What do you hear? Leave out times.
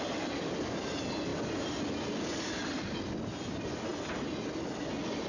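CSX freight train.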